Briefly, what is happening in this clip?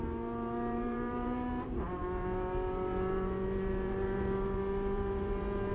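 Spec MX-5 race car's four-cylinder engine heard from inside the cabin under hard acceleration.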